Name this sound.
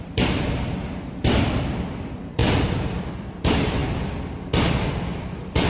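drum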